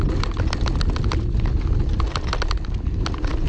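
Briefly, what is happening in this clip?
Mountain bike riding fast down a dirt forest trail: a constant irregular clatter of knocks and rattles as the bike hits roots and bumps, over a steady low rumble of tyres and wind, picked up by the rider's helmet camera.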